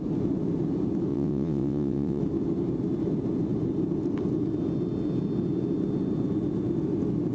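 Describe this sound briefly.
Steady loud roar of a Boeing 757-300's jet engines and airflow heard inside the cabin as the airliner climbs out after takeoff.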